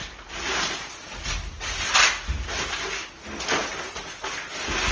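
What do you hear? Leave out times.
Irregular rustling and soft knocks of handling.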